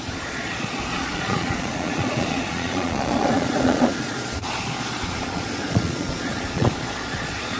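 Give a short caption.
Water jet spraying hard onto a washing machine drum, a steady loud hiss, with a few scattered knocks.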